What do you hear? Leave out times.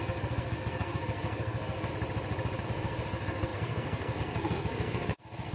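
Four-stroke motorcycle engine idling steadily, with an even pulsing beat.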